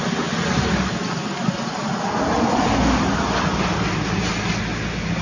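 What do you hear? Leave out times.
Outdoor ambient noise.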